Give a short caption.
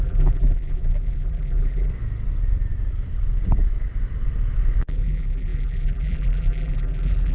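Motor scooter on the move: wind rushing over the microphone and road noise, with the scooter's engine running beneath.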